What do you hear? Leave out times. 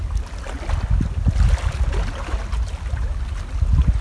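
Wind buffeting the microphone in a steady low rumble, over the faint wash of sea water.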